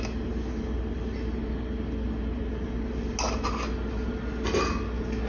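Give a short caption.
Kitchen handling noise.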